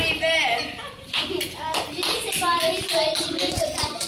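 Scattered hand claps from a few children: a run of about a dozen sharp, uneven claps starting a little over a second in, over children's voices.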